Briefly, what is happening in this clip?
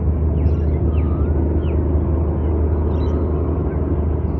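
Many birds chirping and calling at dusk.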